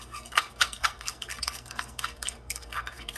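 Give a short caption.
Scattered clinks and taps of utensils and containers on a wooden cutting board, with a brief scrape as a chef's knife pushes chopped pickles and chipotle into a small bowl.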